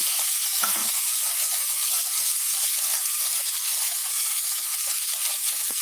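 Sliced shallots sizzling steadily in hot oil in an aluminium pressure cooker, with a few faint crackles from the tempering spices.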